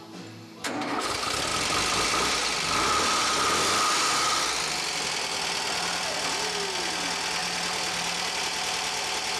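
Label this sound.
car engine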